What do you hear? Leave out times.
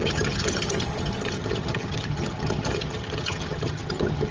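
Scattered knocks and clicks as a rainwater catch spout is handled and fitted onto a gutter downspout.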